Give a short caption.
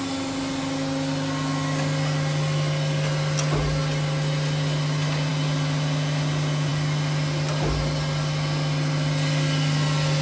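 Thompson surface grinder running: a steady hum from the wheel spindle motor and hydraulic pump.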